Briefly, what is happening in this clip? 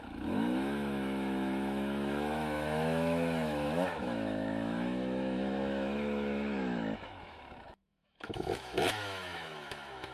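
Two-stroke Husqvarna TE300i enduro motorcycle engine revving hard and unevenly, its pitch rising and falling again and again with the throttle while it climbs a steep dirt trail.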